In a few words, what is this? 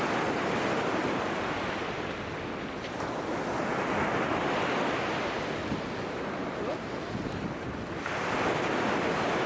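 sea waves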